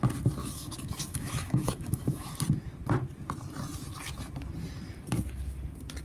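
Plastic spoon stirring thick, sticky slime mixture in a bowl, scraping through it and clacking sharply against the bowl's side several times, loudest near the start and about three seconds in.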